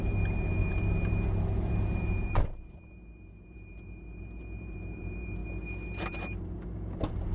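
Ferrari F430's V8 engine idling steadily, then a car door shuts with a sharp thud about two and a half seconds in and the idle sounds much quieter. Near the end another thud, and the idle is loud again.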